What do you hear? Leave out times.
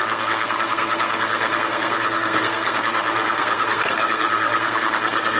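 High-powered countertop blender motor running steadily while blending garlic aioli mayonnaise as olive oil is streamed in. Its tone shifts a few times as the mixture emulsifies.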